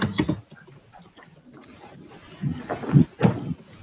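Typing on a computer keyboard: a short run of keystrokes, a pause of about two seconds, then another run of keystrokes.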